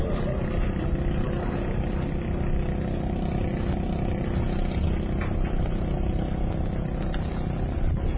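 A boat's engine running steadily with a low hum, over a rumble of wind and water noise. A voice is heard briefly near the end.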